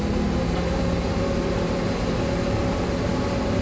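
Heavy diesel engine of a crane running steadily while it holds a suspended generator: an even low drone with a steady hum above it.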